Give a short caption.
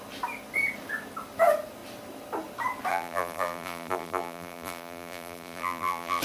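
One-week-old Border Collie puppies squeaking and whimpering.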